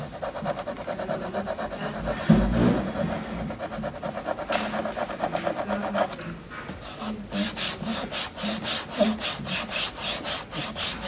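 Mohawk 3-in-1 wood repair stick rubbed against a stained wooden door frame: a fast, fine scraping for about six seconds, then firmer back-and-forth rubbing strokes, about three to four a second, over the repair.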